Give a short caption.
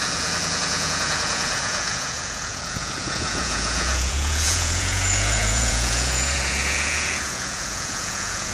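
Engines of a slow-moving column of 6x6 military cargo trucks.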